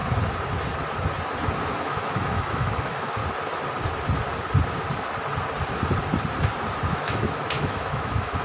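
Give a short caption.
Chalk writing on a blackboard, with faint ticks of the chalk at a few points, over a steady whirring background noise with a faint hum and an uneven low rumble.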